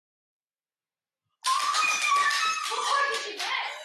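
A woman's high-pitched excited squealing with quick hand claps, starting suddenly about one and a half seconds in after silence.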